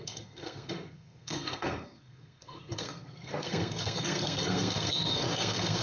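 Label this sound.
sewing machine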